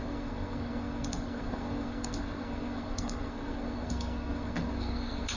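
Computer mouse button clicking, single sharp clicks about once a second, over a faint steady hum.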